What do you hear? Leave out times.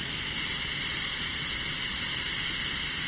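Hot air balloon's propane burner firing.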